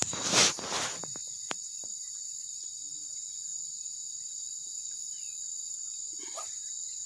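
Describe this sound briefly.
Steady high-pitched chorus of insects, crickets or cicadas, in wetland vegetation.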